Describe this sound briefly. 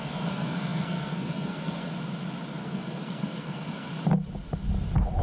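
Steady rush of ocean surf breaking over a rocky shoreline, with wind on the microphone.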